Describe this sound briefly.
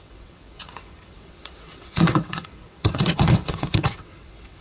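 Makeup compacts and palettes being set down and shuffled into plastic drawer baskets: an irregular clatter of clicks and knocks, with several louder clusters of knocking.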